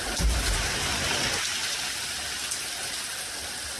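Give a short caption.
Light rain falling on garden leaves and soil: a steady soft hiss with scattered sharper drop ticks.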